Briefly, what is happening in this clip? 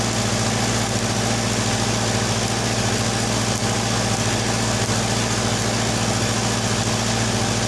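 Continuous electric arc welding on a tractor track roller: the arc's steady crackling hiss over an unbroken low hum from the welding machine or power supply.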